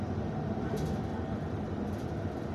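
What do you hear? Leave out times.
UTTZ-6241-10-02 Gorozhanin trolleybus heard from inside while under way in traffic: a steady rumble of the running bus.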